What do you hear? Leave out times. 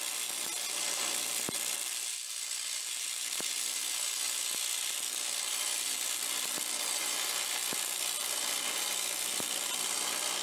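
Stick (arc) welding on steel: the electrode arc crackles and sizzles steadily while a bead is run.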